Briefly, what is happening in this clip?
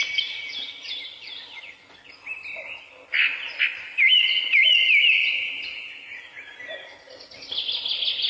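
Songbirds singing.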